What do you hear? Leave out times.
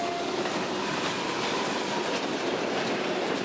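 A CN freight train's diesel locomotive sounds its air horn, a chord of several tones, as it approaches.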